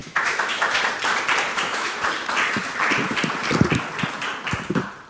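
Audience applauding. The clapping starts a moment in and dies away near the end.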